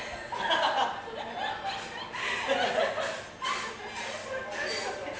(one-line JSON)
{"title": "Kaohsiung, Taiwan - In the restaurant", "date": "2012-02-25 14:31:00", "description": "In the restaurant, The sound of a group of students talking, Sony Hi-MD MZ-RH1, Sony ECM-MS907", "latitude": "22.64", "longitude": "120.30", "altitude": "10", "timezone": "Asia/Taipei"}